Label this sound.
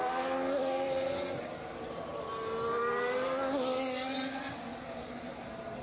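race car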